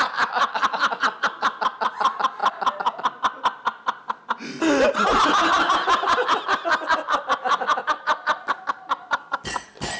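A man laughing hard and uncontrollably: a long run of rapid staccato laugh pulses, about seven a second, broken by one breath about four seconds in, then a second run that fades near the end.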